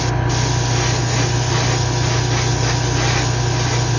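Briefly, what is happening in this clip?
Airbrush spraying paint and clear coat in a hobby spray booth: a steady hiss over a low hum.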